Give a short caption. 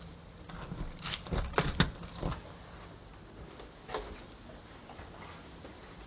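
Keys jangling on a ring and clicking in a front-door deadbolt as it is locked.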